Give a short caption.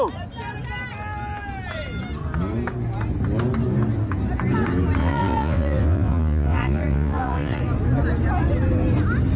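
Crowd chatter in the grandstand over the low, steady drone of the enduro field's four- and six-cylinder car engines.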